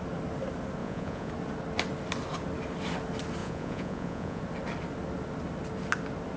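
Hinged plastic caliper case being opened: a sharp snap of the latch about one and a half seconds in, then a run of lighter clicks and rustles as the lid swings up, and another sharp click near the end.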